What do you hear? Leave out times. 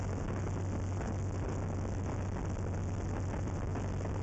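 Motorcycle engine running at road speed.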